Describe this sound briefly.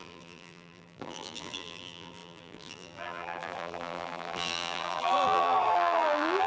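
Tennis ball struck by rackets a few times during a doubles rally in a stadium.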